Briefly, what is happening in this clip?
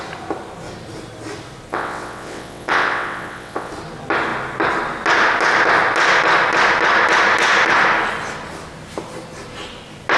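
Chalk writing on a chalkboard.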